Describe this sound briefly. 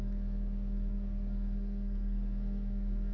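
John Deere 333E skid steer's diesel engine running steadily at idle.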